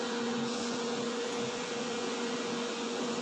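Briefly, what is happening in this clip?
Steady machine hum and hiss of background room noise.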